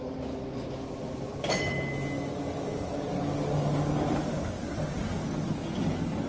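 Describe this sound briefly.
A vehicle engine running and growing louder.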